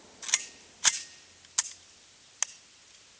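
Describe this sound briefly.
A 5.45×39mm AKS-74U (Krinkov) short-barrelled carbine firing full-auto with its muzzle booster removed.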